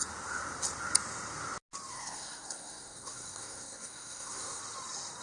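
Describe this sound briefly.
Birds calling over a steady high-pitched insect drone.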